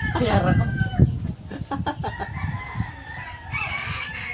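Rooster crowing in long drawn-out calls, with chickens clucking. A few sharp clicks come about two seconds in, from hands working a thin steel strap clamp.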